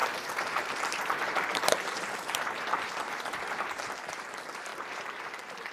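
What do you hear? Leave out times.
Audience applauding.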